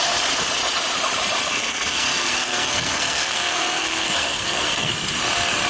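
Small single-cylinder monkey-bike engine running faintly while riding, with steady road and wind noise.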